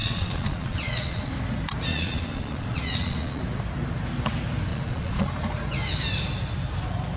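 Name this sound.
animal calls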